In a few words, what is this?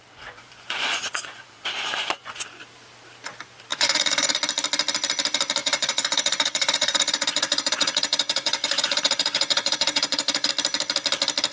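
Stirling engine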